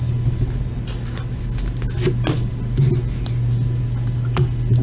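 Trading cards being handled in the hands, with a few short taps and clicks as they are shifted and squared up, over a steady low hum; the sharpest tap comes near the end.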